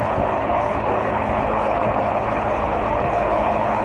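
Two large barn fans running steadily: a constant whooshing hum with a low steady tone. The airflow buffets the microphone with faint low thumps.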